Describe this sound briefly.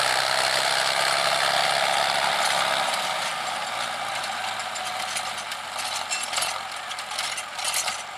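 Mahindra Arjun Novo 605 DI-i tractor's diesel engine running under load as it pulls a rotary tiller through paddy stubble. A steady low engine hum sits under the dense churning noise of the tiller.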